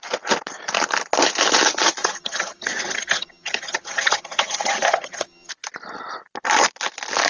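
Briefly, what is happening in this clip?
Clear packing tape being slit with a snap-off utility knife and pulled and torn off a small cardboard parcel, in an irregular run of tearing and crinkling with short pauses.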